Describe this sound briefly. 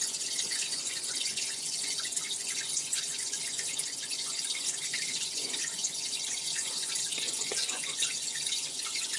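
Aquarium filter running: water trickling and dripping steadily over a faint low hum, with a few light clicks.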